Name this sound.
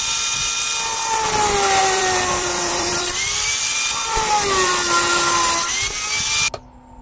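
power drill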